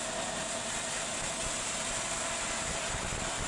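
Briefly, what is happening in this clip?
Band sawmill running steadily while its blade saws lengthwise through a rambutan-wood board, with a steady whine over machine noise.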